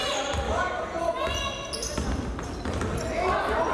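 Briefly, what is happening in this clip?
A basketball being dribbled on a hardwood gym floor during a youth game, the bounces echoing in the large hall, with indistinct voices of players and spectators calling out throughout.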